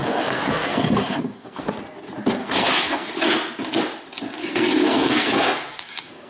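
A cardboard shipping case in plastic wrap being handled and moved on a table: rustling and scraping in several bursts, with a few knocks.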